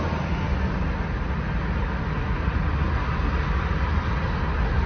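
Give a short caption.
Steady road noise inside a moving car's cabin: engine and tyres on the road, heaviest in the low end and even throughout.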